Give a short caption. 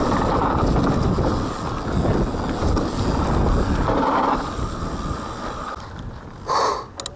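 Mountain bike riding fast down a rocky dirt trail: tyres crunching over gravel and stones, with frequent knocks and rattles from the bike and steady wind noise on the microphone.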